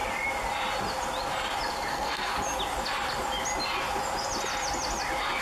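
Distant steam locomotive working slowly, its exhaust beating in soft, even chuffs about every three-quarters of a second, with birds singing.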